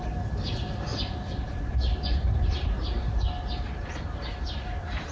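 Birds chirping: many short, falling chirps, several a second, over a low rumble.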